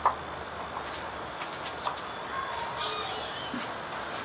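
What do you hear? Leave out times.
Forest ambience with several birds giving short whistled calls and chirps over a steady insect-like hiss.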